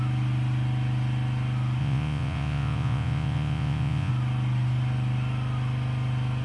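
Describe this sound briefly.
Steady low mechanical hum of a running machine at an even level throughout.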